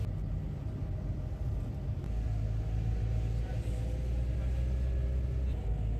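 Car engine and road noise heard from inside the moving vehicle: a steady low rumble.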